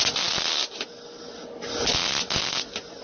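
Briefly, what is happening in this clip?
MIG welder laying spot welds on sheet metal.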